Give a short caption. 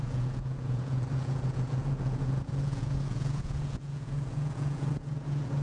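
Boat's diesel engine droning steadily with a pulsing beat, over a hiss of wind and sea.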